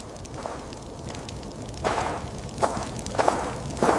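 Steady background ambience with a rushing, noisy quality, with a few short soft sounds about halfway through and near the end.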